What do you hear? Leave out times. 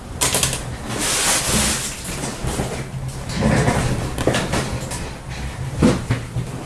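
Sealed hockey card boxes being handled on a glass counter: a few sharp clicks and taps with stretches of rustling, sliding cardboard.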